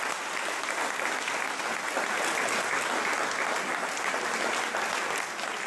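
Audience applauding, a dense patter of many hands clapping that thins out near the end, leaving a few sharper single claps.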